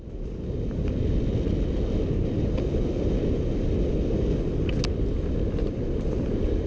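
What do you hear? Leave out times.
Loud, muffled rumble of wind buffeting and trail vibration on a helmet-mounted action camera during a fast ride down a rough dirt trail.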